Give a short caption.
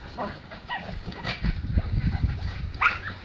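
Jack Russell terriers barking and yipping in scattered short, sharp bursts, excited at a rat hidden in the straw bales.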